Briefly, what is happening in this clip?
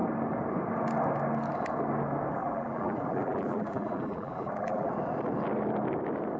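Twin-engine amphibious water bomber of the Canadair type under full power, a steady propeller-engine drone as it climbs away after scooping water.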